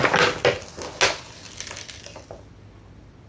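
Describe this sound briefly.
Protective sheet of a diamond painting canvas being peeled back from its adhesive.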